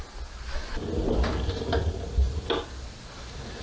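A few light clicks and knocks, spread out, over a faint low rumble: handling noise as things are moved about.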